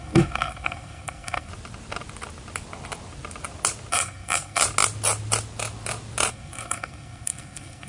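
Fingernails picking and scratching at the plastic wrapping and seal of a DVD case: a single sharp click under half a second in, then, from about halfway, a run of small clicks and scratches, two or three a second.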